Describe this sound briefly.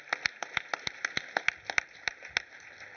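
Audience applauding.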